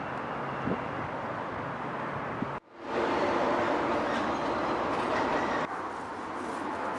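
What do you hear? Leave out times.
Steady rushing noise of city street traffic.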